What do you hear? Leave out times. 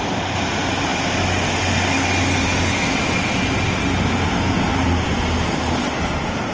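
Class 156 Super Sprinter diesel multiple unit pulling out and passing close by, its underfloor Cummins diesel engines working under power over the rumble of the wheels.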